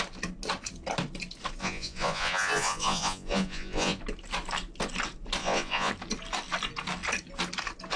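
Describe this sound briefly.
Close-miked eating: wet chewing and crunching of seafood stew with bean sprouts and rice wrapped in roasted seaweed, as irregular clicks throughout. A few louder slurps.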